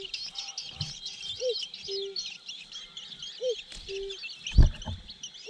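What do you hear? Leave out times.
Many birds chirping rapidly and high-pitched.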